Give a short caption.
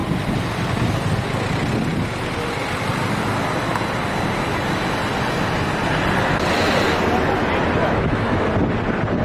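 Road traffic and street noise, steady and fairly loud throughout, with indistinct voices mixed in. Its character shifts abruptly a few times.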